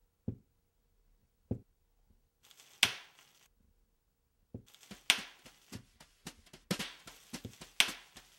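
Plastic bubble wrap being popped between the fingers: a few single sharp pops spaced a second or so apart, then a fast, irregular run of pops from about four and a half seconds in.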